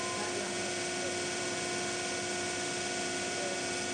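ShopBot PRSalpha CNC router's spindle running at 18,000 RPM while routing around a small plywood cabinet panel: a steady whine of several even tones over a constant hiss.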